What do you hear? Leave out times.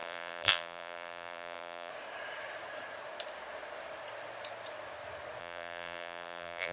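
Small metal parts clicking as a lubricated wrist pin is slid through a model engine's piston and connecting rod.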